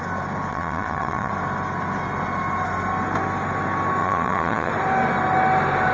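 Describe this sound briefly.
John Deere utility tractor's diesel engine running under load.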